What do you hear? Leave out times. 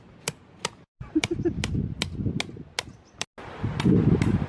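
Hammer driving a tent peg into gravel.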